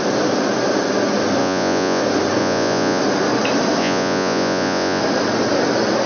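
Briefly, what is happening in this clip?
Pneumatic riveting equipment running loud and steady with a hissing, mechanical noise.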